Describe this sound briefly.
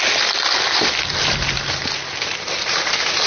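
Dry leaf litter rustling and crackling as nine-banded armadillos root and shuffle through it, with irregular small crunches and clicks.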